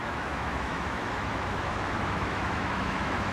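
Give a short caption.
A steady rushing noise that grows slowly louder, with a low steady hum beneath it.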